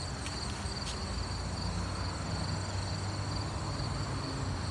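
Crickets chirping steadily, a continuous high trill over a low rumble.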